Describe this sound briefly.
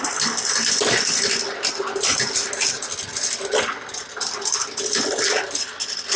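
Many marbles rolling down a plastic GraviTrax marble-run tower and its rails, clicking and clattering against the track pieces and against each other in a long run of rattling bursts.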